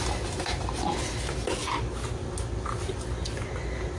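A handful of soft clicks and taps as silicone muffin liners are handled and set down in a baking pan, mostly in the first half, then quiet handling.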